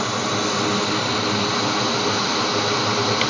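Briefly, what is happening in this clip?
Quick 861DW hot air rework station blowing a steady hiss of hot air onto a flux-covered CD3215 chip, reflowing it.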